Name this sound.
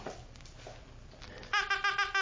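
toy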